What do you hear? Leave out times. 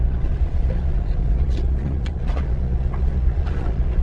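A steady low hum, with a few soft taps now and then.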